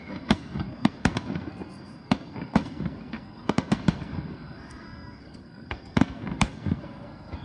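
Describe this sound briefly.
Aerial firework shells bursting in a display, giving rapid, irregular bangs and crackles over a continuous low rumble.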